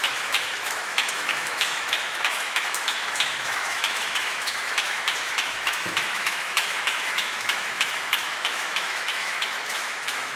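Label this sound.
applause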